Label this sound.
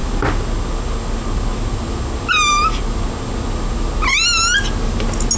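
cat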